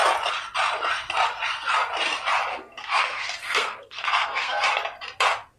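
Metal spoon stirring thick tomato gravy in a metal kadhai, scraping and swishing against the pan in a string of quick strokes, then stopping near the end.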